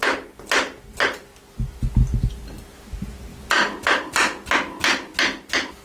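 A kitchen knife slicing through soft steamed sweet potato and knocking on a wooden cutting board. Sharp knocks come about two a second, stop for about two seconds, then come in a quicker run, with one last knock near the end.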